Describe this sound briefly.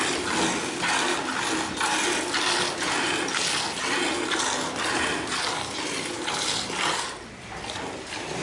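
Cow being milked by hand: streams of milk squirting into a steel pail part-full of milk in a quick, steady rhythm.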